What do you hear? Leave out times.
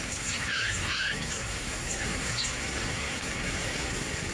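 Wild birds chirping.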